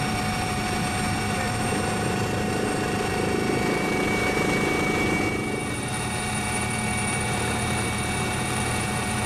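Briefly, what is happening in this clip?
Helicopter running steadily, heard from aboard: a constant rotor and turbine drone with steady high whining tones over it.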